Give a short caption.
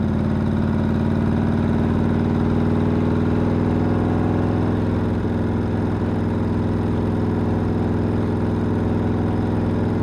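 Chopper-style motorcycle engine running steadily while cruising, heard from on the bike.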